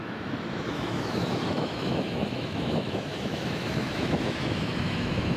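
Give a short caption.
Steady road traffic noise: the rush of tyres and engines of cars on the road.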